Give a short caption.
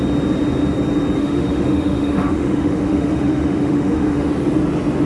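Steady running hum of a powered-up 200 W laser welding machine and its cooling equipment, with one low note held throughout.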